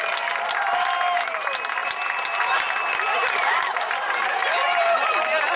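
Crowd in the stands cheering and clapping, many voices shouting at once over a run of sharp claps.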